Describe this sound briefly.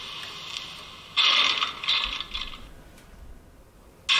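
Servo-driven pantograph of a 1:32 scale model of the E 71 electric locomotive moving, with the decoder's matching pantograph sound.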